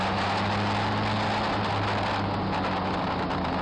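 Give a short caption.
Hill-climb race car's engine running hard, its note rising and falling, so loud that the recording is overloaded throughout.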